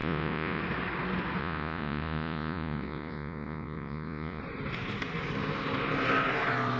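Road traffic going past: a steady engine and tyre rumble, with one vehicle passing louder near the end.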